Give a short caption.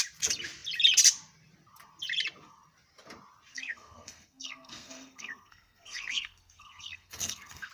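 Budgerigars chattering and chirping: short chirps throughout.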